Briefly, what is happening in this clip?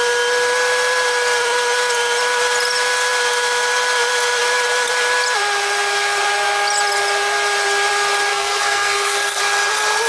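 Bobcat T66 compact track loader running under load with a steady whine of engine and hydraulics.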